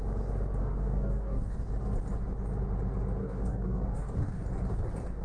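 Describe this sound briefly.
Interior of a New Routemaster hybrid double-decker bus on the move, heard from the upper deck: a steady drivetrain hum and road rumble.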